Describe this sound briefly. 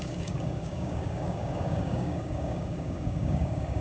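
Steady rushing noise of a propane burner under a large crawfish-boil pot of water at the boil.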